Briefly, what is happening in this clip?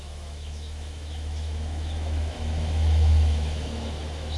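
Young chickens foraging close to the microphone.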